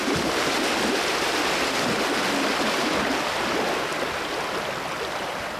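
Steady road and tyre noise inside a moving car's cabin: an even hiss with no engine tone, slowly getting quieter.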